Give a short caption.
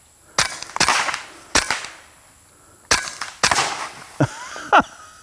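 Suppressed KelTec P17 .22 LR pistol firing CCI Clean 22 ammunition: about nine sharp, fairly quiet cracks at uneven intervals, as hanging soda bottles are hit.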